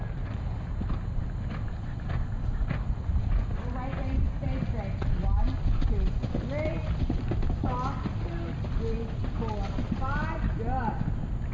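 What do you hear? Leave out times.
Horse's hoofbeats on sand arena footing, with indistinct voices talking at times.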